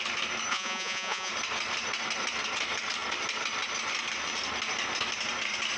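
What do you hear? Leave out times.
Glass bangles being crushed in a metal meat grinder.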